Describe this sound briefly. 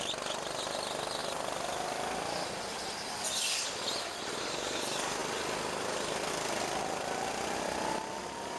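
Go-kart engine heard from on board, its note rising as it accelerates down each straight and dropping away into each corner, over and over through the lap. High squeals come in through the turns, typical of tyres sliding on a smooth indoor track surface.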